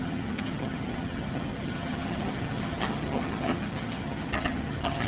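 Steady low drone of the party boat's engine running, with scattered short clicks and knocks in the second half.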